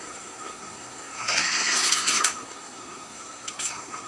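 Battery-powered ride-on toy motorcycle: its small electric motor whirs up and back down once, for about a second, starting about one and a half seconds in.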